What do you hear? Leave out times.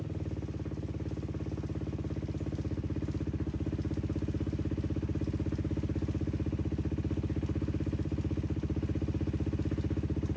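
Beta 500 RR-S dirt bike's single-cylinder four-stroke engine running on a stand through a freshly fitted FMF exhaust, idling steadily.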